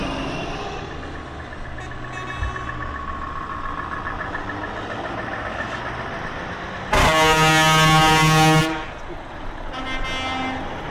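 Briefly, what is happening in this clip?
Lorry air horn sounding.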